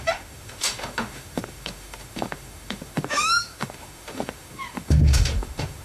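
A wooden interior door being handled: scattered latch and handle clicks, a short creak of the hinge about three and a half seconds in, then a dull thud as the door shuts about five seconds in, the loudest sound.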